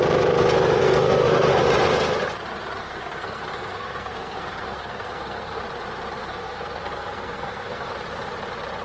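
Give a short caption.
Truck-mounted Bruks 1006 ST wood chipper running loud under its separate 720 hp engine, chipping forest slash.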